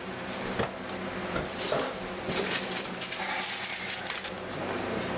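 Plastic wrapping and cardboard packaging crinkling and rustling as they are handled, with scattered light knocks of items set down on the table.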